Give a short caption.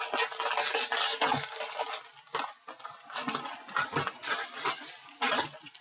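Hands handling trading cards and card packs on a tabletop: an irregular run of taps, clicks and light rustles as cards are shuffled, set down and tapped square.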